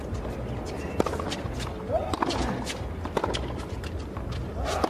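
Tennis ball on a hard court: a few sharp ball bounces and racket strikes, spaced a second or more apart, over a faint low crowd hum.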